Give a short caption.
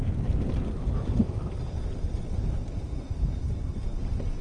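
Wind buffeting the action camera's microphone while a mountain bike rolls along a dirt singletrack, a steady low rumble of wind and tyres.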